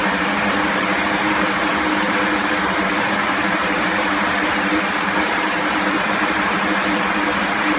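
Steady machine hum over a hiss of noise, even and unchanging, like a fan or air-conditioning unit running.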